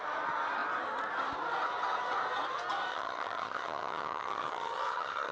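Many caged laying hens clucking and cackling at once, a dense, constant chorus of overlapping calls.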